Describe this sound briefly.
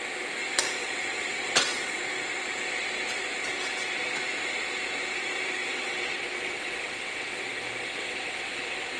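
Scratch-start DC TIG arc running steadily as the torch remelts a weld bead without filler wire: an even hiss with steady humming tones.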